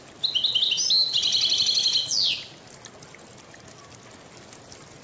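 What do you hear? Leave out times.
European goldfinch singing.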